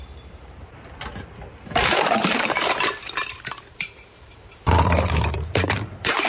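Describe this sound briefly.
Liquid-filled glass and plastic bottles and jars tumbling down concrete steps and bursting, one after another: repeated crashes of breaking glass.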